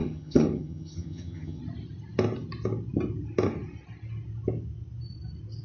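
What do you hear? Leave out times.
Silicone spatula stirring thick, reduced condensed milk in a saucepan.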